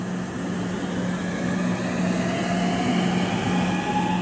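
683 series electric train at the platform, with a steady low hum and faint whines that rise slowly in pitch from about two seconds in.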